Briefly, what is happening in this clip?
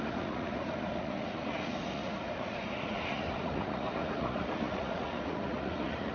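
Loaded freight wagons rolling past on the adjacent track, a steady rumble of wheels on rail with a few knocks.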